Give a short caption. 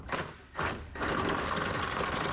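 Cordless drill with a socket attachment spinning out bolts.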